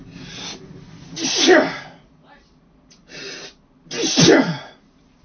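A man sneezing twice, about three seconds apart, each loud sneeze led by a quick in-breath, into his shirt.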